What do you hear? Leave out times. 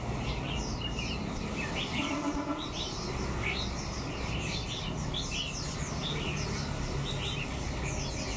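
Many caged red-whiskered bulbuls and other small songbirds chirping densely and without pause, many short calls overlapping, over a low steady rumble.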